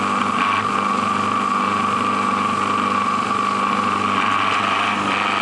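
Breville Kitchen Wizz Pro food processor motor running steadily at speed, pureeing curry paste in its small bowl with the fine blade; it stops abruptly near the end.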